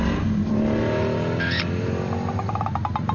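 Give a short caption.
Road traffic at a level crossing: motorcycles and cars running as they cross the tracks, with engine notes rising and falling as they pass.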